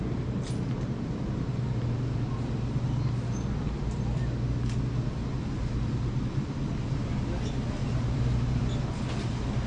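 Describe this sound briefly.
Steady low hum of a grocery store's refrigerated display cases running, with faint background voices and a few light clicks.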